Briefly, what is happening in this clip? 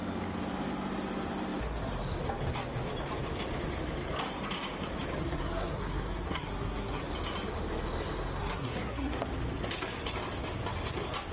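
Diesel engines of road-repair machinery, a wheel loader and a backhoe, running steadily.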